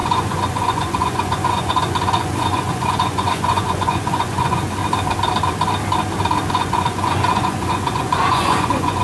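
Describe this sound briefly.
A steady whine with a low hum beneath it and a faint flickering ticking texture; no speech.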